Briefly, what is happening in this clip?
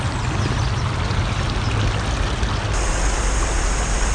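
River water flowing steadily.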